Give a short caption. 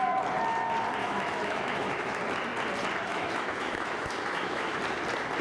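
Audience applauding in a large hall.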